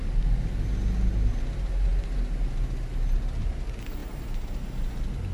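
Low, steady rumble of a car's engine and running noise, heard from inside the cabin as the car moves slowly and turns.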